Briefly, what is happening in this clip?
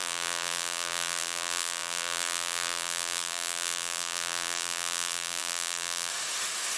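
Steam escaping from an old steam engine's boiler with a steady, loud hiss, a few faint clicks heard over it.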